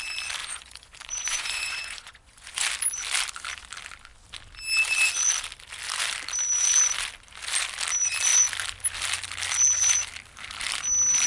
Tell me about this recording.
Espace culturel Assens, Nüsse Nusserste, der Musiksound ist zeitgenössisch, die Erfindung ist typisch französisch